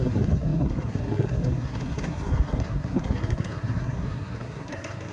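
A two-wheeler's small engine running steadily as it is ridden slowly, easing off a little toward the end.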